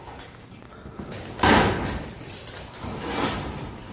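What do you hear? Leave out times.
An aluminum scaffold plank being set onto the mid rail of a steel frame scaffold: a string of sharp metal clanks and knocks as it is lowered, shifted and seated.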